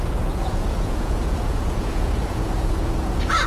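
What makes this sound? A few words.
crow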